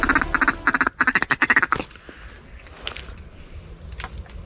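Duck quacking: a fast run of about fifteen short quacks over two seconds, with a brief break after the first second.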